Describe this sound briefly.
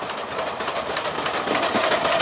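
A 7¼-inch gauge miniature railway train running past, its wheels clicking over the rail joints.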